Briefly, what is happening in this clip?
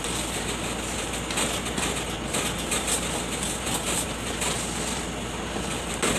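Hands mixing and squeezing flour into a wet ube dough in a stainless steel bowl: soft, irregular rustling and squishing.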